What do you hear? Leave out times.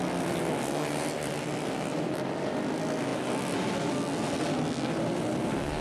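Several race-tuned four-stroke 150 cc underbone motorcycles revving hard as they pass one after another, their engine notes rising and falling and overlapping.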